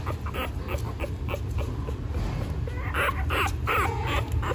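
Newborn puppies squeaking and whimpering while huddled against their mother, in short high calls that bunch into a louder run about two and a half to three and a half seconds in.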